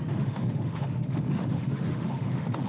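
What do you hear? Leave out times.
Small sailboat under way on its engine: a steady low rumble, with wind buffeting the microphone.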